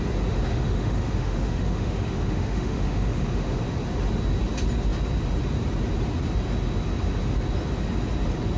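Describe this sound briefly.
Airbus A321 airliner cabin noise during the descent to land: a steady low rush of engine and airflow heard from a window seat by the wing, with a faint steady high whine.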